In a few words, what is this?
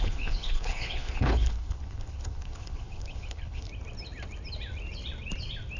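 bird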